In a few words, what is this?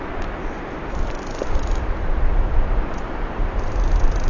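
wind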